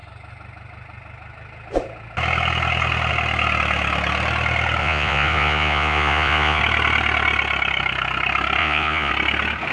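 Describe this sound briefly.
Tractor engine running steadily under load while pulling a disc harrow through soil.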